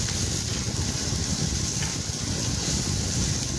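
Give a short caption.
Potato chips frying in oil with sliced onion and garlic in a flat pan, sizzling steadily, with the occasional light scrape of a spatula turning them.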